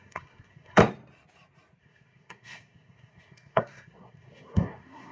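Steel cleaver chopping raw duck meat and bone on a wooden chopping block: a few irregular sharp knocks, the loudest about a second in and another strong one near the end.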